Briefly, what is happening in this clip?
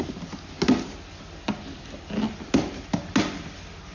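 Clear plastic snake tub and its lid being handled: a handful of sharp plastic taps and knocks.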